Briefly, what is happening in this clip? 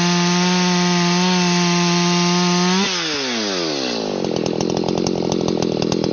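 Two-stroke Echo chainsaw revving up and running at full throttle, steady in pitch, as it cuts through a log with a chain whose teeth are filed to uneven lengths.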